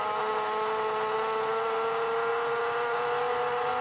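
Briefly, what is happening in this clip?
Breville personal blender's motor running loud under a steadily rising overvoltage.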